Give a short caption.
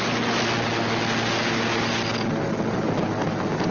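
Airboat engine and propeller running steadily.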